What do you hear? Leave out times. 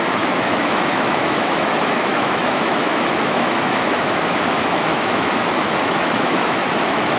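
River rapids rushing over rocks: a steady, unbroken rush of white water.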